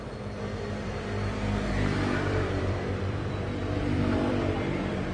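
A motor vehicle's engine running as it passes on the road, growing louder from about two seconds in.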